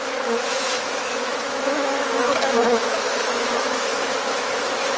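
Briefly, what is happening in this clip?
Honeybees buzzing steadily in large numbers around an opened hive, the colony disturbed and many bees in the air.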